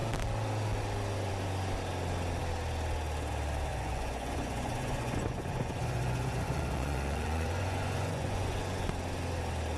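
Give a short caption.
Porsche 914's air-cooled 2.0-litre flat-four engine running at low town speeds.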